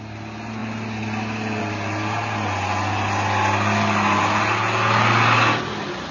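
Motor vehicle running, its engine hum steady while engine and road noise build louder for about six seconds and then drop off suddenly.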